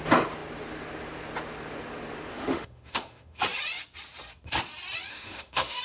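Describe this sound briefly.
Air suspension airing up.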